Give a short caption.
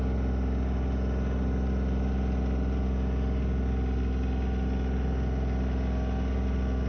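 Kioti compact tractor's diesel engine running at a steady, even speed as the tractor is driven along.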